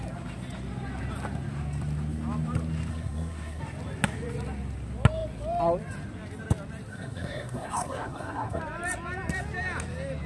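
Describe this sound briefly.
A volleyball rally.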